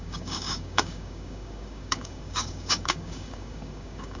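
Utility knife blade scratching into the back of a tablet's metal case: several short faint scrapes, with a couple of sharp clicks between them.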